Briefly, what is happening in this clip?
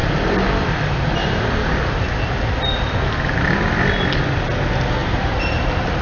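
Ride-along sound of a motorcycle moving through city traffic on rain-wet streets: the bike and surrounding vehicles give a steady, loud rumble and road noise, with a few short high-pitched tones in between.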